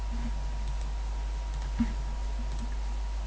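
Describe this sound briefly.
A few faint computer mouse clicks over a steady low electrical hum and a faint steady tone.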